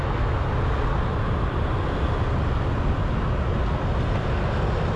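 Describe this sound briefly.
A motorbike heard while riding: heavy wind rumble on the helmet or bike-mounted microphone over the engine running at road speed, its pitch drifting up and down a little.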